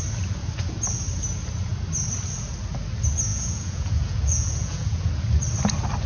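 A high, short chirping call repeating steadily about once a second, over a low steady rumble, with one sharp click about five and a half seconds in.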